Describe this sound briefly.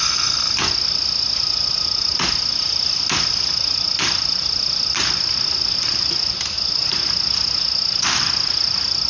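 Chopping with a blade into brush and wood on a hillside.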